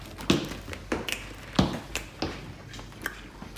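Mouth sounds of chewing a big wad of bubble gum: a string of short, wet smacks and clicks, about two or three a second at an uneven pace, as the gum is worked up to blow a bubble.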